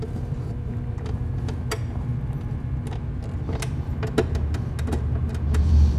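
Scattered sharp metallic clicks and clinks of hand tools as the bolts of a fuel filter bracket are refitted to the firewall, over a low steady hum that gets louder about four and a half seconds in.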